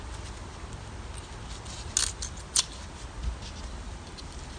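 Small metallic clicks of thin shims being slid back onto the shaft of a DVO Diamond fork's compression damper as the shim stack is rebuilt. There are a few light ticks, with two sharper clicks about one and a half and two and a half seconds in, over a faint low hum.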